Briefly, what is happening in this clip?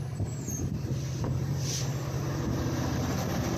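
GO Transit bilevel passenger coaches rolling past, their wheels clicking over the rail.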